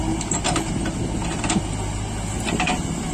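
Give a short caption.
Tractor's diesel engine running steadily under load while pulling a loaded trolley.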